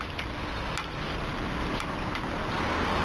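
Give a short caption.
Automatic car wash running: rotating brushes and water spray make a steady rushing hiss.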